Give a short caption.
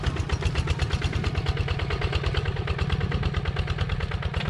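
Two-wheel walking tractor's engine running steadily with a fast, even chug as it works the field.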